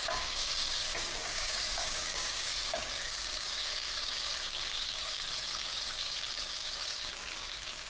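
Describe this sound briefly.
Onion and tomato sizzling in oil in a pot, stirred with a wooden spoon, with scattered light clicks.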